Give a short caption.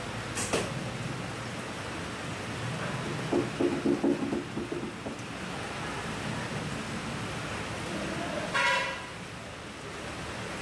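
Recurve bow shot.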